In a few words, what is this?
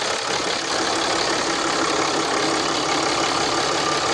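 diesel engine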